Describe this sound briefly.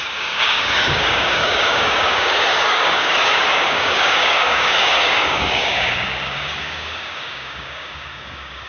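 KiHa 85 series diesel limited express (Hida) passing through at speed.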